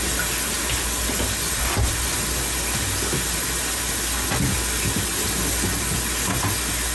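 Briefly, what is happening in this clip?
Chef's knife chopping an onion on a plastic cutting board.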